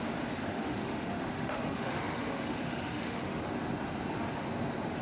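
Steady mechanical background noise, even and unchanging, with a faint high whine running through it.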